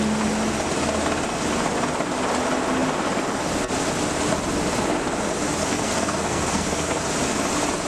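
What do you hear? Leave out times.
Steady rushing noise with a low rumble, as of wind and engines aboard a ship under way at sea.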